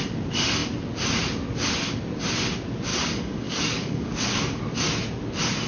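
Bristle wave brush swishing through short, waved hair in quick, even strokes, about three a second, faint.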